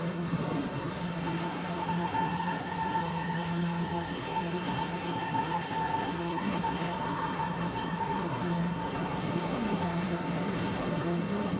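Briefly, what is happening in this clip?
Taiwan Railways EMU700 electric multiple unit pulling out and running past, with a steady electric whine and the rumble of its wheels on the rails.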